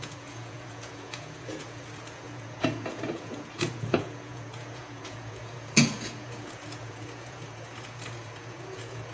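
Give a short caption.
A spatula scraping and knocking against a nonstick pan as blue crabs are stirred in their simmering broth.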